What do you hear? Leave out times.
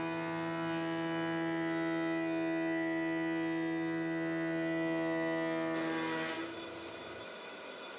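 Holzmann HOB 410 jointer-planer running with a steady whine as boards are fed across its cutterhead.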